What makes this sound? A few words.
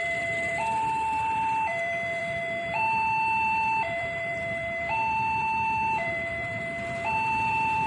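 level crossing alarm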